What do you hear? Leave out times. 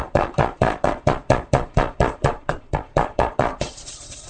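Granite mortar and pestle pounding dried chilies and spices into a curry paste.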